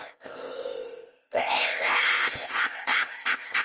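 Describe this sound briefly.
One voice laughing hard.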